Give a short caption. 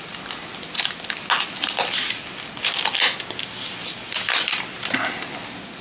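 Hands handling small objects on a wooden desk: scattered clicks, knocks and short rustles as a small cardboard box and the camera are set down and a coiled USB cable is unwound.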